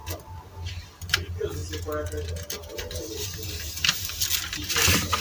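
Brown paper and a clear PVC sheet being handled, folded and lined up by hand: scattered light crinkles and taps, with a short rubbing sound near the end as the fold is pressed. A faint voice murmurs in the middle.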